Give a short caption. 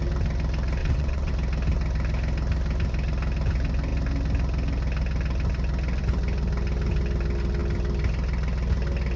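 Diesel tractor engine running steadily with a rapid knocking.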